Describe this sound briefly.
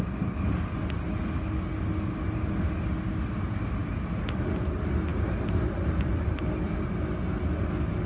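An airport automated people mover tram running along its concrete guideway, heard from inside the car: a steady rumble with a motor whine and some rattles.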